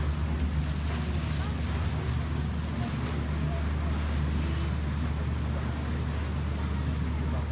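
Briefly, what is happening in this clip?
Sightseeing boat's engine droning steadily, with wind rushing over the microphone and water washing past the hull. Faint passenger voices come and go.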